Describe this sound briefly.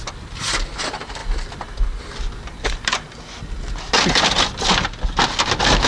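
Siding panels clattering, crackling and scraping as they are handled and pushed into a plastic crate: dense rapid clicks.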